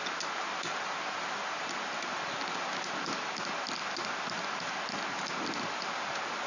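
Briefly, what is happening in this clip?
Torx screwdriver working screws out of a Nokia N70 handset: irregular light ticks and clicks of the bit and small screws, over a steady hiss.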